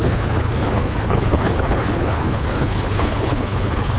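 Yamaha motorcycle engine running at steady cruising speed, mixed with wind rushing over the microphone of a helmet-mounted action camera.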